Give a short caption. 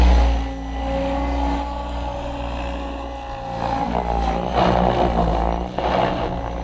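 Goblin 700 radio-controlled helicopter in flight: steady whine and chop of the rotor and motor.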